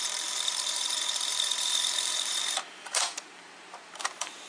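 Walmart onn portable cassette recorder rewinding a tape: a steady, high-pitched motor whine from the transport. It cuts off suddenly a little before the 3-second mark, followed by a sharp click and a few fainter clicks.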